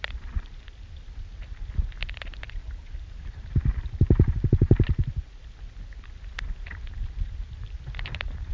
river Sventoji. hydrophone at the abandoned watermill
Utenos apskritis, Lietuva, 5 April 2020